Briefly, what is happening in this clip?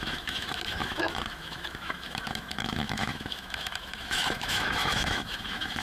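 Five-day-old mini pig piglets play-fighting, with repeated high-pitched squeals and short knocks and scuffles of hooves on paving stones.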